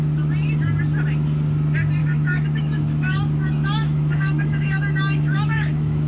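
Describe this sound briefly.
Steady low hum of a Jungle Cruise tour boat's motor running at an even speed as the boat moves along the river.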